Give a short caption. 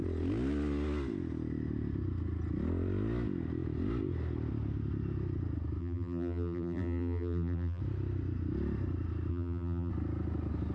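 Dirt bike engine running under load, its pitch repeatedly rising and falling as the throttle opens and closes and the gears change.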